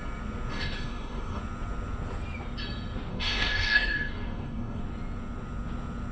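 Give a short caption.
Passenger train's coach wheels running over the rails, heard from an open coach door, with a steady rumble.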